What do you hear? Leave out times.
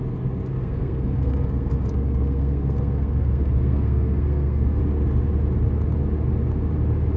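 Car driving in traffic: a steady low engine and road rumble.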